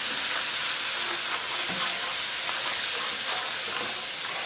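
Wire whisk stirring milk into a hot butter-and-flour roux in a nonstick pan: a steady sizzle with faint scraping and ticks of the whisk against the pan as the sauce thickens.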